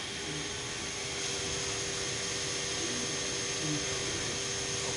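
Hurco VMX-42 vertical machining center's spindle running at a steady speed: an even machine whine with high steady tones, over the hiss of coolant streaming onto the table and vise.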